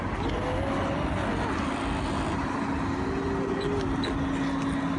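Radio-controlled model boat's brushless electric motor whining, its pitch rising and falling with the throttle, over a steady hum that starts about a second in.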